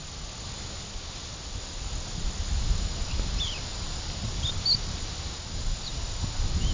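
Wind buffeting the microphone in uneven gusts, with a few short bird chirps through the middle.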